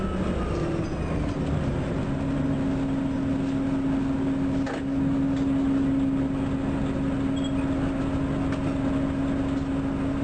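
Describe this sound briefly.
Orion transit bus running, with a steady whine over the engine and drivetrain drone. The tones shift as it changes speed.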